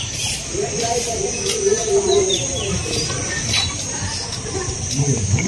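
Outdoor ambience: small birds give short, falling chirps now and then over a steady, high-pitched insect buzz.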